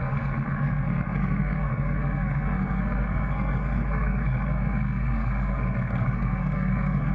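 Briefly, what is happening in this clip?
Motorcycle engine running steadily at cruising speed, recorded on the moving bike.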